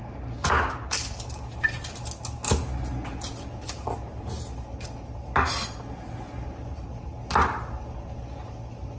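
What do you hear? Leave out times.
Scattered sharp knocks and clatters, about a dozen at irregular intervals, over a faint steady background.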